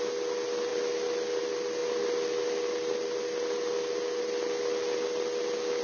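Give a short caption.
JetCat PHT2 model turboshaft and rotor system of a Vario Alouette II RC scale helicopter in flight, heard close up from the airframe: a steady whine of several close tones over a loud, even hiss.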